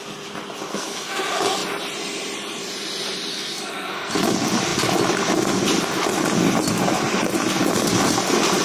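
Vacuum cleaner running through a metal wand, a steady rush of air. About three and a half seconds in, small debris starts crackling and rattling up through the metal tube.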